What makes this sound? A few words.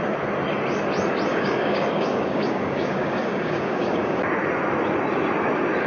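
bird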